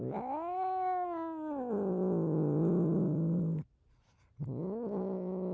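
A cat yowling angrily in two long, drawn-out calls. The first rises, holds, then sinks into a rough, growling tail. After a short pause about four seconds in, a second yowl begins.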